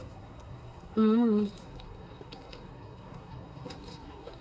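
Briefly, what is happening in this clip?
Person eating stir-fried noodles: a short slurp as a forkful goes into the mouth.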